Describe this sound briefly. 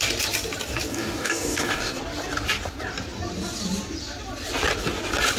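Sheets of patterned scrapbook paper being lifted and bent by hand.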